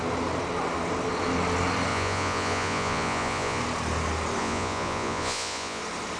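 A coach's diesel engine running steadily at low speed as the coach moves slowly past. Near the end come two short hisses of air from the coach's pneumatic system.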